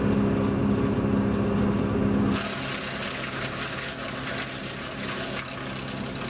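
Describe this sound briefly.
Wood chipper with a 13 HP Honda petrol engine running steadily, with loud bursts of shredding and rattling each time conifer branches are fed in and chipped: about five bursts.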